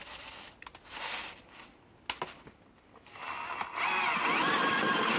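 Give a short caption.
Electric drill with a paddle mixer attachment churning potting soil and fertilizer granules in a pot.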